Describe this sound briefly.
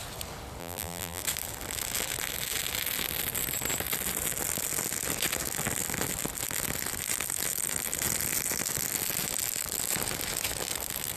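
Dense dry crackling and crinkling made of many small sharp snaps.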